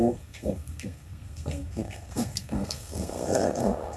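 A litter of three-week-old chocolate Labrador puppies eating gruel from one bowl: faint short grunts and squeaks among wet eating noises, a little louder near the end.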